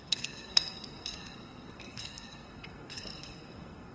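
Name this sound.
clinks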